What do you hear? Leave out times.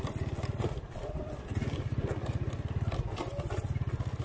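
Honda Win 100's small two-stroke single-cylinder engine running under load as the motorcycle is ridden off-road.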